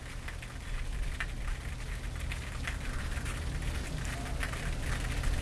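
Car-wash foam dripping and trickling off a foam-covered SUV onto the concrete driveway: a faint patter of small drips and scattered ticks over a low steady rumble.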